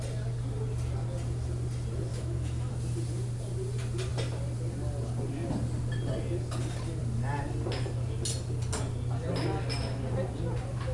R. Frei Caneca - Consolação, São Paulo - SP, 01307-003, Brasil - Padaria na Rua Frei Caneca
#soundscape #paisagemsonora #padaria #bakery #saopaulo #sp #brazil #brasil